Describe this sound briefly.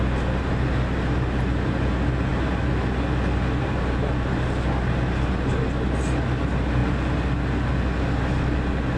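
JNR KiHa 47 diesel railcar's engine idling at a standstill: a steady low hum heard from inside the car.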